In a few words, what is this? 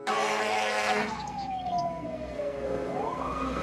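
siren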